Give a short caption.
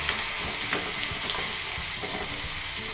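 Ginger and curry leaves sizzling in hot oil in a stainless steel kadai, being stirred with a spoon that knocks lightly on the pan a few times. This is a tempering (tadka) for pongal, and the sizzle gradually dies down.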